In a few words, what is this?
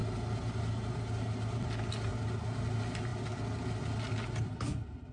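appliance motor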